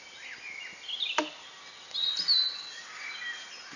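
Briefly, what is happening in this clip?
Woodland birds chirping and trilling in short phrases, with a few sharp snaps scattered through.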